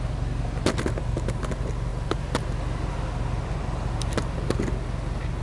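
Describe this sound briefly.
Subaru Impreza WRX STI (GDB) with its EJ20 turbocharged flat-four idling steadily at a low rumble through the exhaust.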